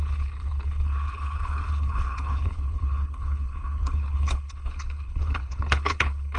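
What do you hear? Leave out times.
Mountain bike rolling fast down a rough dirt trail: steady wind rumble on the microphone with rattling from the bike.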